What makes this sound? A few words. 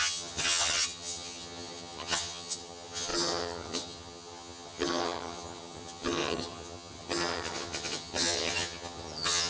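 shovel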